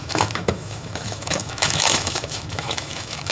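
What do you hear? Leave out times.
Clear plastic shrink wrap being torn and peeled off a trading-card hobby box and crumpled, heard as faint scattered crinkles and short rips.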